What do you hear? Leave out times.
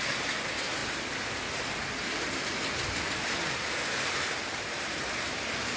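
Torrential storm rain mixed with hail pouring down, a steady heavy hiss.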